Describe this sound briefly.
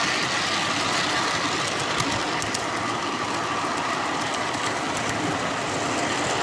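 G-scale model train rolling along its garden railroad track, heard from the caboose: a steady running clatter of wheels on rails with a few sharp clicks.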